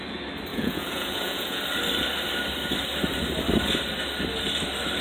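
Steady, loud industrial machinery noise: an even mechanical drone with hiss and no distinct knocks or changes.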